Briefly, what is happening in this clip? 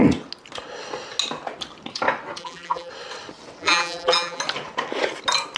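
Eating utensils clinking and scraping against bowls and dishes during a meal, in scattered short clinks.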